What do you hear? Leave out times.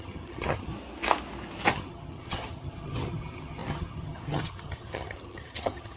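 Footsteps on a gravel driveway.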